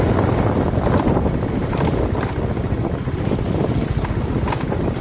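Motorcycle engine running at riding speed, nearly buried under heavy wind buffeting on the microphone.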